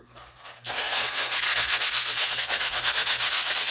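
Fast back-and-forth scrubbing of a crumpled white wipe on a painted paper page, many strokes a second. It starts softly, turns loud about a second in, and stops at the end.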